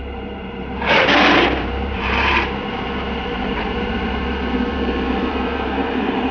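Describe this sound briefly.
Low, steady rumbling drone of a dark horror-style soundtrack.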